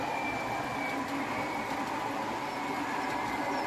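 OO gauge model trains running on the layout: a steady rattle of wheels on track with a faint high motor whine that fades in the first second or so.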